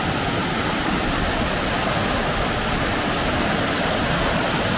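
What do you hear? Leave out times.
Waterfall rushing steadily, its water pouring down over rocks in an even, unbroken roar of falling water.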